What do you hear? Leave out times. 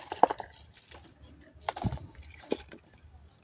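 A chicken calling in a few sharp squawks and clucks.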